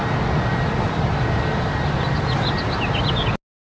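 Garden background: a steady low rumble, with a few short high chirps of a small bird near the end. The sound cuts off suddenly about three and a half seconds in.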